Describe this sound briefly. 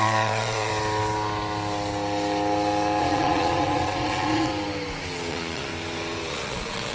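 Radio-controlled Yak 54 model aerobatic plane's engine and propeller running hard as it climbs away, the pitch sliding slowly down as it fades.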